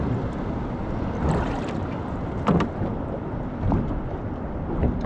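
Water lapping against the hull of a small boat, with one sharp knock a little under three seconds in.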